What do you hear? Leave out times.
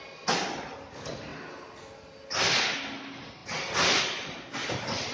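Neptune 200-ton hydraulic fly ash brick machine running, with a steady machine hum.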